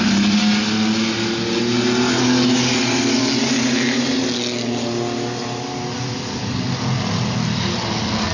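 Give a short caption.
A field of mini truck race trucks running laps of a short oval.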